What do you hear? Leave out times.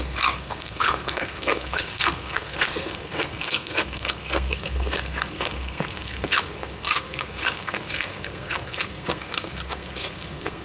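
Close-miked chewing of crisp raw greens: a long run of short, sharp crunches and wet clicks.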